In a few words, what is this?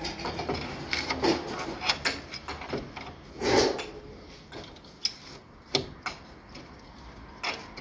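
rooster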